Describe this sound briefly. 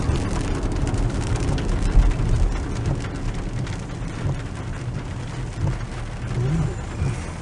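Rain hitting the roof and windshield of a moving Toyota car, heard from inside the cabin over steady road and engine noise.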